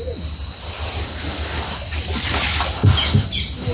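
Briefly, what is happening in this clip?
Insects calling in a mangrove forest, faint.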